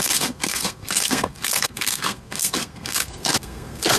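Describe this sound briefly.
Slime being squeezed and pressed by hand, giving dense crackling pops and squelches as the air trapped inside bursts.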